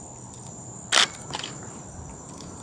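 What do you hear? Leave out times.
Camera shutter clicks, single and in quick pairs, about eight in all, over the faint rising noise of a jet airliner on approach.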